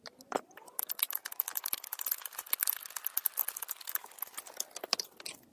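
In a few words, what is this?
palette knife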